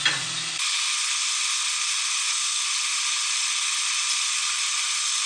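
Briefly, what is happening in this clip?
Bratwurst sizzling as it fries in a pan, a steady even hiss.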